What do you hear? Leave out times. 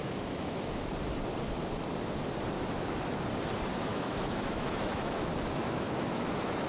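Sea surf on a sandy beach.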